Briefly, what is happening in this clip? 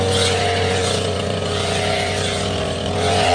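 Backpack brush cutter with a circular blade running at high revs while cutting tall grass. Its engine pitch wavers up and down as the blade bites into the grass.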